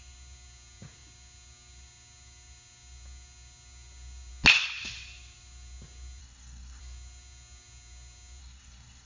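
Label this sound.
baseball bat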